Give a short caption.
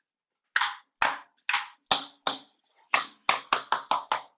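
Mallet blows knocking a floor plank into place.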